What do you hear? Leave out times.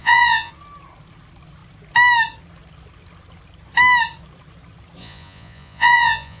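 Calls presented as those of the Philippine mouse deer (Balabac chevrotain).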